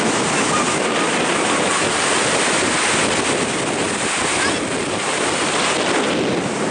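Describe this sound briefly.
Ocean surf breaking and washing up on the beach, with wind buffeting the microphone: a steady, loud rush of noise.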